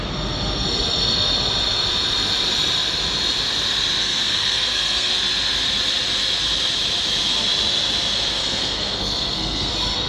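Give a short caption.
Moscow metro train running along the platform track.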